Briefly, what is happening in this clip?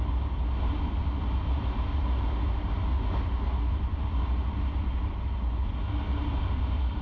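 Motorcycle idling at a traffic light.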